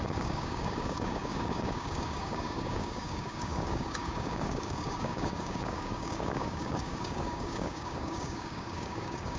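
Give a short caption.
Steady wind rush and road rumble on a racing bicycle's camera microphone while riding at time-trial speed.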